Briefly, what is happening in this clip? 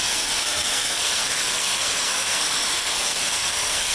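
Steady rushing hiss of a nearby waterfall, with a few faint footsteps on wooden steps.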